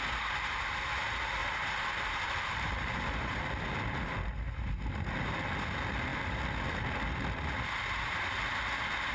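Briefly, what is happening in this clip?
Jump plane's cabin engine drone, growing louder as the door opens and jumpers move to exit.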